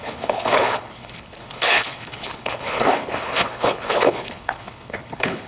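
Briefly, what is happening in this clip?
Window tint film and its plastic liner being handled and pressed by hand against car door glass: scattered rustles, crinkles and soft knocks.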